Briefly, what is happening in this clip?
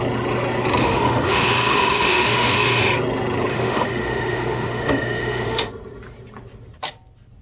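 Drill press boring into a wood block with a Forstner bit.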